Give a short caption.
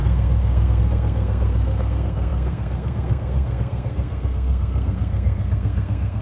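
Rover P6 3500's 3.5-litre aluminium V8, derived from a Buick engine, running as the car moves off. The low engine note is steady.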